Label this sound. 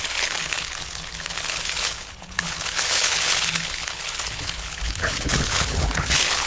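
footsteps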